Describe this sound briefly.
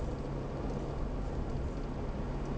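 Steady in-car driving noise: an engine hum with tyre and road noise, heard inside the car's cabin while moving along a highway.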